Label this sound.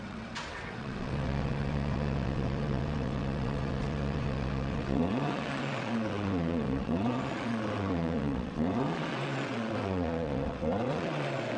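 car exhaust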